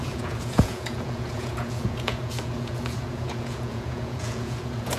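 Papers and hanging file folders being handled in a filing-cabinet drawer: scattered rustles and clicks, with one sharp knock about a second in, over a steady low hum.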